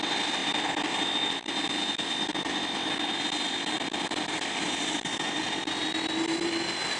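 Airbus A330-300 jet engines running at low taxi power: a steady jet whine over a broad rush, with a thin high tone that rises slightly near the end.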